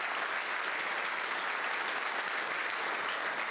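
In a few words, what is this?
applause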